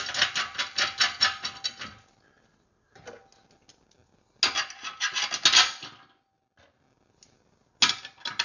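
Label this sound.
metal hardware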